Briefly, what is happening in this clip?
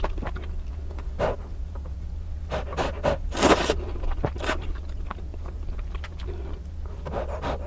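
A person eating ramen.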